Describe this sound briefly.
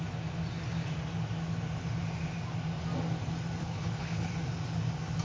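A puri deep-frying in hot oil in a small kadhai, pressed with a wire skimmer, under a steady low mechanical drone that is the loudest sound.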